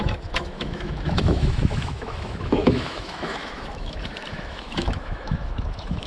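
Wind buffeting the microphone, with scattered light knocks and clatters and a couple of louder thuds about one and a half and three seconds in.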